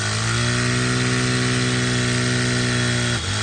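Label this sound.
model engine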